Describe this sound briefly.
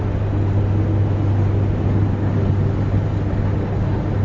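Steady low engine drone of a tractor hauling a loaded sugar cane trailer, with a few brief sharp clanks.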